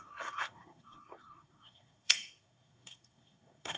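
A few faint, sharp clicks, the loudest about two seconds in, over a quiet background; a faint thin tone sounds on and off during the first two seconds.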